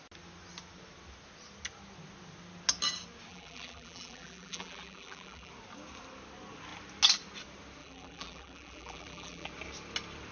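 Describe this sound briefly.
Stainless-steel ladle clinking against a metal cooking pot and a ceramic bowl as dessert is ladled out: a few sharp clinks.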